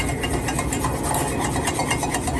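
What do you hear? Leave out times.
Wire whisk rattling rapidly against the inside of a small stainless-steel saucepan while stirring a thick roux for bechamel.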